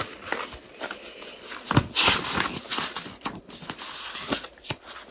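Pages of a paperback picture book being handled and turned: soft paper rustling with scattered light taps and clicks, the sharpest a knock about two seconds in.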